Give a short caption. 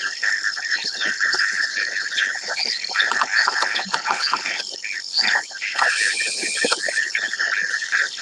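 Steady dawn chorus of frogs and insects, a continuous high trilling.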